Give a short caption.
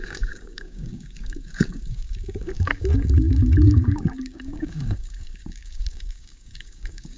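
Action camera underwater.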